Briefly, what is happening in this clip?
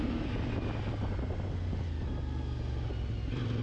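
CFMOTO 450MT's parallel-twin engine running as the motorcycle is ridden off-road, its note rising and easing with the throttle, over a steady rush of wind and trail noise.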